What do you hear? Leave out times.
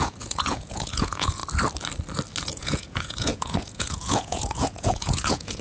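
Close-miked crunching and chewing of a fried cream cheese ball, the crisp breaded crust crackling in quick bites.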